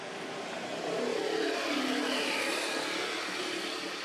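A motor vehicle passing by: its engine noise swells about a second in, then fades away.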